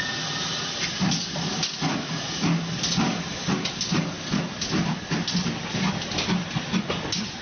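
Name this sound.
steam locomotive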